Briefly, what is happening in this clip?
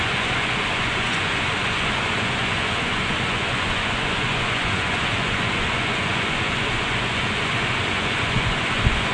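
Steady hiss of background room noise.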